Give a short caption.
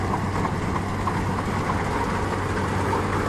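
Kubota DC70 rice combine harvester's diesel engine running steadily with its harvesting machinery, a constant low drone.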